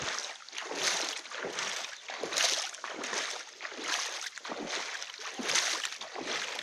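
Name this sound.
water splashing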